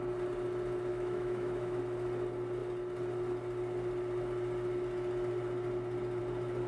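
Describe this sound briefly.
Drill press running with a steady hum while a 1¼-inch bit bores a countersink hole into soft maple.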